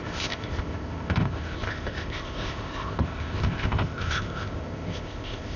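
Wooden lap tray being unfolded and set down: a few sharp knocks and clatters as its folding legs and top are handled, the loudest about one and a half seconds in and about four seconds in, over a steady low rumble.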